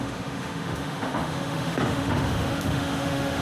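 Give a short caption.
Steady electric motor hum of a running kitchen appliance, such as a range hood fan, with a few sharp clicks and knocks from cookware being handled.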